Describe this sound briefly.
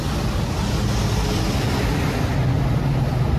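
Road traffic noise: a vehicle goes past.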